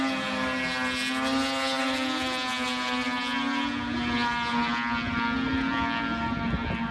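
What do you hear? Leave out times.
Drag kart's 600cc Polaris snowmobile engine, driven through a CVT, launching at full throttle.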